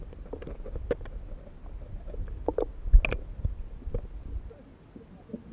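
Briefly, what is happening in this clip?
Muffled underwater audio of a Rubik's cube being turned.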